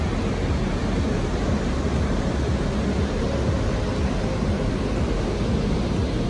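Burney Falls, a tall waterfall, pouring steadily into its plunge pool: an even, unbroken rushing noise.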